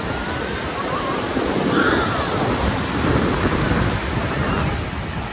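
Ocean surf washing on a sandy beach, with wind buffeting the microphone.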